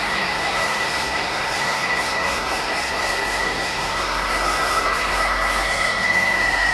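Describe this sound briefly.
Massey Ferguson 6485 tractor's six-cylinder diesel engine idling steadily, with a steady high whine over it.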